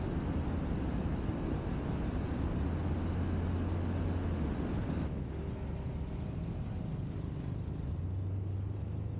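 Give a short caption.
Motor scooter riding along a city street: wind rushing over the microphone over the low hum of the scooter's engine and the tyres on the road.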